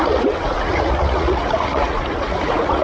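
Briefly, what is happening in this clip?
Swift river current rushing and gurgling steadily.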